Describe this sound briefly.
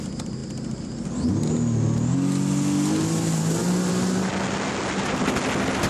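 2014 Sea-Doo RXT-X aS personal watercraft's supercharged three-cylinder engine running steadily at low speed.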